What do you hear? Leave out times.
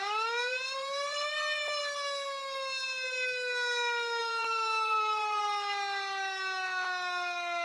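Fire truck siren wailing.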